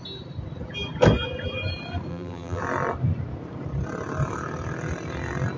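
Busy outdoor car park ambience with people's voices and vehicle background. About a second in comes a single sharp knock with a brief ring, the loudest sound.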